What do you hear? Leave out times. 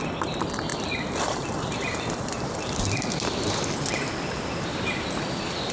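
Forest ambience.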